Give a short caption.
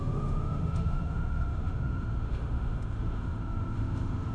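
MAN Lion's City Hybrid bus in motion.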